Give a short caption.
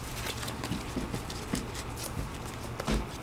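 Trading cards being handled and flipped through by gloved hands: light clicks and rustles of card stock.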